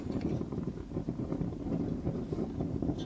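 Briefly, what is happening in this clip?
Fire burning in a glass-fronted Cyrus wood stove, a steady low rumble with crackling. A compressed sawdust log has just been loaded.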